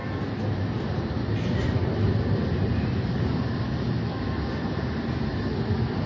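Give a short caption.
Steady low rumble of an underground train, with no clear clatter or squeal.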